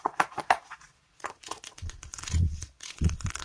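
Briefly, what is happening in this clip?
Paper label-sticker sheets being handled and flipped through.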